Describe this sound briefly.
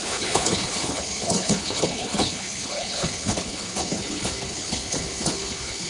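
Small motorized toy ride models running: a steady whirring hiss with irregular clicking and ratcheting of plastic gears.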